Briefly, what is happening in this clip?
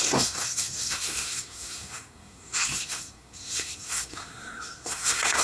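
Sheets of patterned scrapbook paper rustling and sliding against each other as they are leafed through by hand, in short, irregular bursts with small clicks between.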